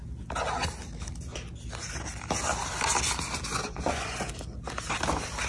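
Paper pages of a picture book being turned and handled: rustling and scraping in stretches, with one sharper snap about two and a half seconds in.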